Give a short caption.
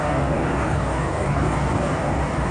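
Steady cabin noise of an airplane in flight: an even, loud rumble of engines and airflow, heaviest in the low range.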